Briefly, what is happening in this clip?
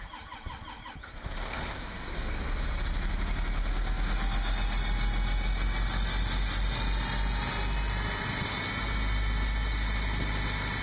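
2009 Case IH 7120 combine's diesel engine starting on a cool day.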